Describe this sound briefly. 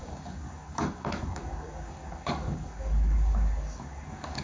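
Scattered light clicks and taps of small screwdrivers and a mini USB desk fan's casing being handled on a work surface.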